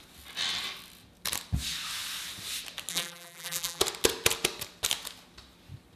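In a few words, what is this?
plastic bag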